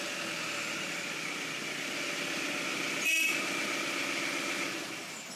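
A motor vehicle running steadily, with a short horn toot partway through; the sound fades away near the end.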